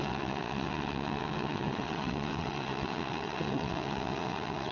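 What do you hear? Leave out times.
Combine harvester running steadily as it cuts ripe rice, a continuous engine and machinery drone.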